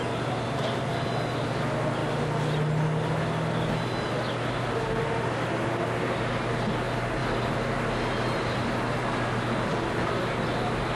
Cinco de Mayo urban cookout
a Cinco de Mayo celebration and cookout in an urban neighborhood